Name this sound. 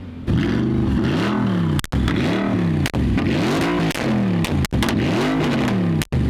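car engine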